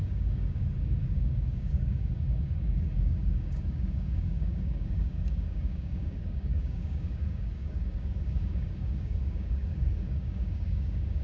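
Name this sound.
freight train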